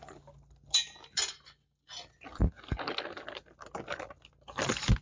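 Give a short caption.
Hand tools clinking and knocking on metal engine parts, in quick irregular clicks and rattles, while a cylinder is unbolted from a Lycoming O-540 aircraft engine.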